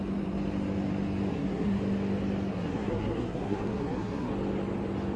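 Steady low mechanical hum with a constant low tone, like an engine or large fan running.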